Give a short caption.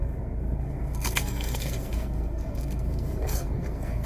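Close-up chewing and biting sounds of someone eating an icing-dipped cinnamon knot, with a few wet, sticky mouth clicks, over a steady low hum.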